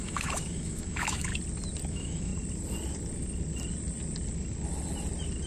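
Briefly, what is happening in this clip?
Riverside outdoor ambience: a steady low rumble under a constant high-pitched whine.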